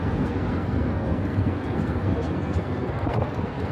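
Steady low rumble of outdoor city street ambience, with two short knocks a little past three seconds in.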